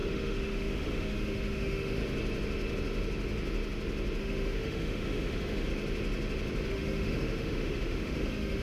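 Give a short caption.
Bell 47 helicopter's piston engine and rotor running steadily at flight power during the climb-out, heard from inside the doorless cabin. It is loud and even throughout, a constant engine tone over the rush of air.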